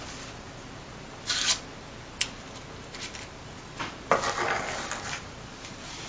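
A metal spoon scraping and clicking against a stainless steel mixing bowl while scooping thick muffin batter: a few short scrapes and clicks, the longest about four seconds in.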